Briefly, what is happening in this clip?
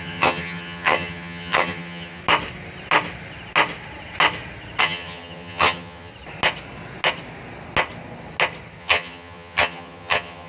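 Hand hammer forging a red-hot steel knife blank on a stump anvil.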